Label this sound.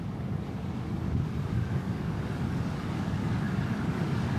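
ocean surf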